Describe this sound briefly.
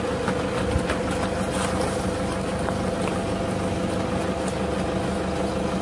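Vehicle engine idling with a steady low rumble.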